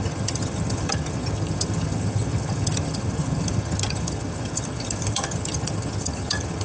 Sound of wood charcoal slow burning. very clean recording.